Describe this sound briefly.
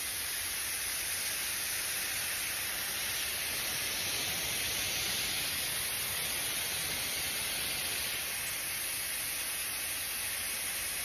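A steady, even hiss of white noise.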